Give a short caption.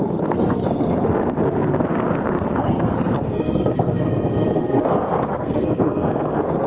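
Electric ducted fan of a small RC F-18 jet whining in flight.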